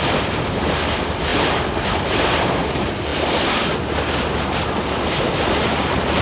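Rushing sea water and waves breaking along a moving ship's hull, with heavy wind noise on the microphone and a steady low hum underneath.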